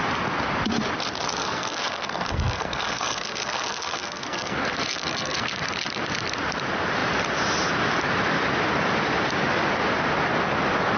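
Crinkling and rustling of a plastic snack wrapper and nylon gear bag, a rapid scatter of small crackles. In the second half, steady wind noise swells and takes over.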